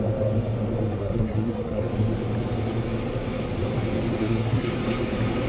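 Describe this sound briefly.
Metre-gauge MBC electric train running past.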